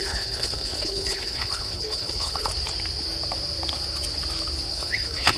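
A steady, high-pitched insect drone, with a few faint short low calls and a couple of sharp clicks near the end.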